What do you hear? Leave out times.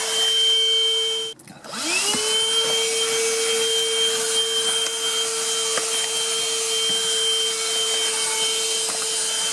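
HoLIFE 14.8-volt cordless handheld vacuum cleaner running with a steady high whine as its nozzle works over car upholstery and carpet.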